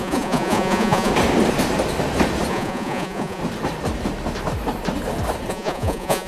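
Mandovi Express LHB passenger coaches running at speed, heard from an open coach door: a steady rush of wheel and track rumble with wheels clacking over rail joints. The rumble swells about a second in, and a quick run of sharp clacks comes near the end.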